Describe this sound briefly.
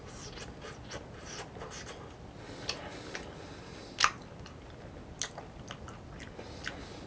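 Close-up chewing and biting of an ice cream bar with a crunchy coating: scattered sharp crunches as the shell breaks, between stretches of chewing.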